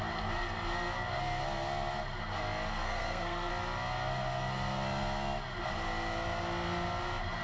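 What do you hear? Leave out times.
Air-cooled flat-six engine of a classic Porsche 911 RSR race car, heard from inside the cockpit at full throttle. The revs climb through the gears.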